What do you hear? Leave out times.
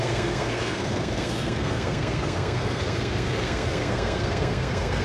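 Diesel-hauled train rolling past: a steady rumble and rattle of wheels on the rails.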